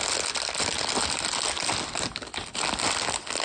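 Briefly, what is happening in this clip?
Clear plastic bag crinkling in irregular crackles as hands handle it and work a small plastic figure part out of it.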